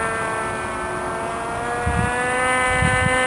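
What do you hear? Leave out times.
Radio-controlled model aircraft in flight, its motor and propeller a steady high drone whose pitch sinks, climbs and sinks again as the model moves around the sky.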